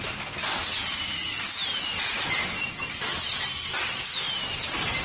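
Automatic hot forging line for railway screw spikes running in a repeating cycle. Each cycle brings a burst of metallic clatter with a short falling whine, over a steady machine hum.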